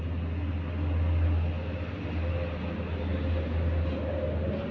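A steady low engine rumble, like a motor vehicle running nearby, swelling about a second in, with a faint hum that rises slightly in pitch near the end.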